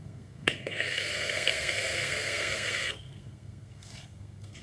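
A sub-ohm e-cigarette being drawn on: a click about a second in, then a steady hiss of air and vapour pulled through the atomizer for about two and a half seconds, stopping abruptly.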